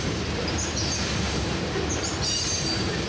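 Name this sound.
freight train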